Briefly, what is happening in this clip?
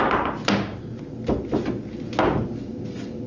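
Thick white oak boards knocking and thudding as they are set down and shifted on a cabinet top.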